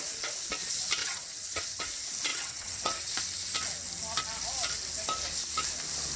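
Hot oil sizzling in a wok while a metal spatula scrapes and clinks against the wok, stirring the food about twice a second.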